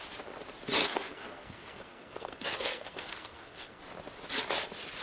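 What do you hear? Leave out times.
Snow shovel scooping and scraping through snow.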